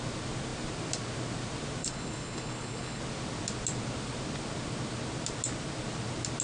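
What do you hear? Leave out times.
Computer mouse clicking faintly, about ten sharp clicks, several in quick pairs, against near silence.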